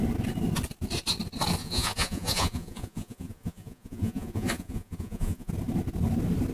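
Paper rustling and crinkling as comic pages are handled and turned, with scattered light clicks. A low rumble of handling noise comes at the start and again near the end.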